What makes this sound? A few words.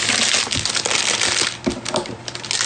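paper pad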